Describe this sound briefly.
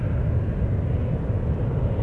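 Lockheed Martin F-35B's single F135 jet engine running as the fighter taxis and lines up.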